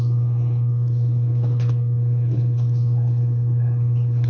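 Steady low electrical hum, like mains hum, with a few faint light clicks of handling.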